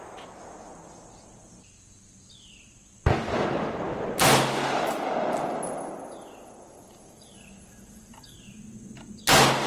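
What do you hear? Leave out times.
AR-15 rifle firing .223 Remington 55-grain rounds.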